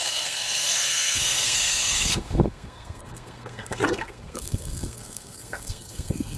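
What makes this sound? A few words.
running water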